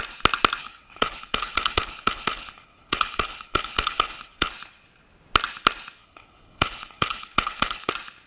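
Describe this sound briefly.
AR-style rifle firing rapid strings of shots, two to six cracks at a time with short pauses between strings.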